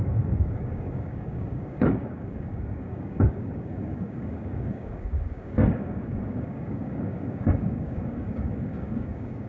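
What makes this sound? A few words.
fireworks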